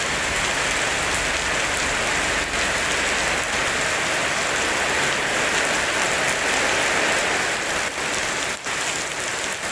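Heavy, steady rain pelting paved ground and puddles: a dense, even hiss of drops with no thunder.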